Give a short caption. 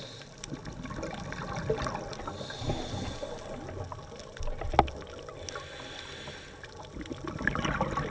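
Scuba diver breathing underwater through a regulator.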